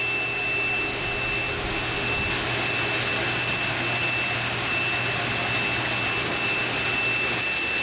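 A machine running steadily: an even rushing hiss with a constant high-pitched whine and a low hum underneath, like a motor-driven blower or pump. It starts abruptly and cuts off sharply just after the end.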